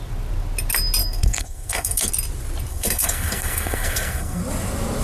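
A bunch of keys on a brass tag jingling and clicking as they are handled at a truck's ignition: a quick run of sharp metallic clicks with one louder knock, followed by a steady low hum.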